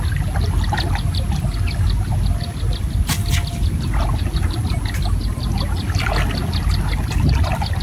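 Water trickling and splashing as a cast net is hauled in by hand through shallow river water, over a steady low rumble. A fast, even ticking of about five a second runs in the background.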